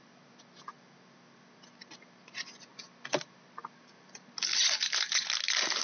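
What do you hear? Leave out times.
Foil wrapper of a hockey card pack crinkling and tearing as it is opened.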